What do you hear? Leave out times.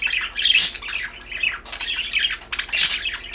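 Budgies chirping and chattering in a continuous stream of quick, high chirps.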